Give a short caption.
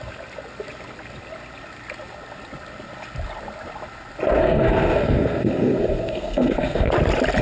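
Muffled underwater sound of people plunging into a swimming pool, picked up by a submerged GoPro.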